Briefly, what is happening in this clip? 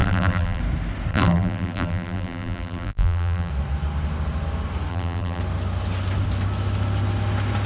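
Heavy diesel construction machinery running.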